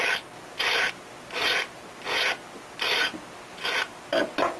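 Hand file rasping along the snipped edge of a German silver (nickel silver) strip: six even strokes about three-quarters of a second apart, breaking the rough edge left by the snips. Two short sharp clicks near the end.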